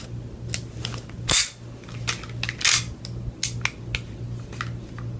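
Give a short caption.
Metal 1911-style green gas airsoft pistol being handled.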